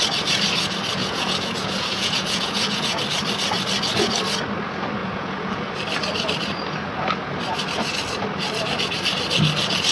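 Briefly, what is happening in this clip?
Steel knife blade being stroked fast back and forth on a wet sharpening stone.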